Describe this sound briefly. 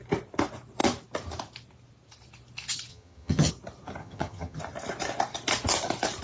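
Trading card pack wrappers being torn open and crinkled by hand.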